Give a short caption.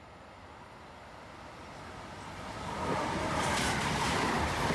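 Freight train of open goods wagons passing close by on the near track.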